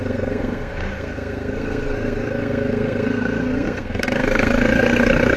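Small off-road vehicle's engine running under throttle on a rough dirt trail, easing off about half a second in, then opening up louder near the end. A sharp knock comes just before it gets louder.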